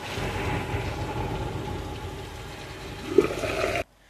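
A pot of water boiling under a glass lid, bubbling steadily, with a faint steady hum underneath. A short, sharper rising sound comes about three and a half seconds in.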